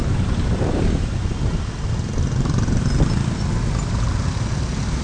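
Honda Vario 125 scooter riding through slow, dense traffic of motorbikes and cars: a steady low rumble of engine, road and wind noise.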